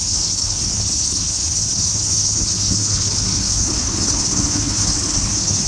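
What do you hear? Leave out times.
Steady high-pitched chorus of insects, with a faint low rumble underneath.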